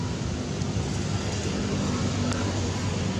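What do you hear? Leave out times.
A steady engine drone with a low hum and an even hiss, unchanging throughout, with a few faint clicks.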